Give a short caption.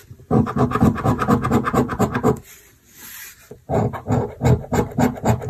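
A coin scratching the scratch-off coating from a paper scratch card in quick back-and-forth strokes.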